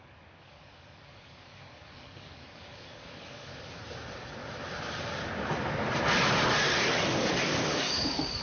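Passenger coaches rolling past on curved track, growing steadily louder as they come close. High-pitched wheel squeal sets in near the end.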